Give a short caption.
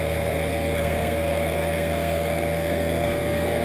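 Single-cylinder, liquid-cooled Pollini engine of a DAR Solo ultralight, with its pusher propeller, running at takeoff power.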